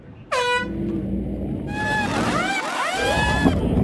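Pneumatic impact wrenches working a stock-car pit stop tire change. A short falling whine comes about half a second in, then several overlapping whines rise and fall in pitch in the second half.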